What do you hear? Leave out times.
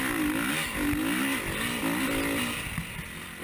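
KTM motocross bike's engine heard onboard, revving up and dropping back again and again as the rider accelerates, shifts and shuts off around a dirt track. A constant low rumble of wind and knocks from the bumps runs underneath.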